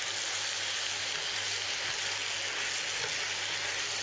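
Boiled macaroni frying with onion-tomato masala in an oiled pan on an induction cooktop, sizzling steadily while it is stirred. A low steady hum runs underneath.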